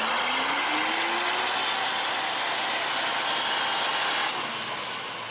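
Wheeled farm tractor's diesel engine revving hard under heavy load as it tows a loaded lorry through mud, its pitch rising over the first two seconds, under a loud rushing noise that eases off about four and a half seconds in.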